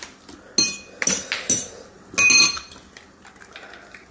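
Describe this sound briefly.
Tableware clinking.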